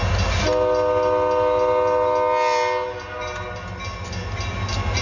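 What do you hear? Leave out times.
A Wisconsin & Southern freight train's EMD SD40-series diesel locomotive sounds its air horn in the grade-crossing pattern: long, long, short, long.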